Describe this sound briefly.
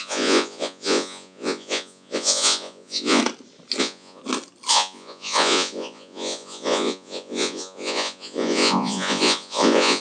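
Close-up crunching and chewing of crispy chicharon bagnet (deep-fried pork belly crackling), a quick irregular run of brittle crunches from bite after bite.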